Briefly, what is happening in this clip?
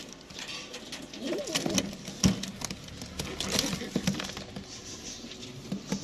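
Chinese owl pigeons cooing in low, rolling, repeated calls.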